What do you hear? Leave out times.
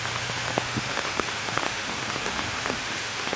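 Steady rain falling on foliage and pond water, a continuous hiss dotted with the taps of single drops.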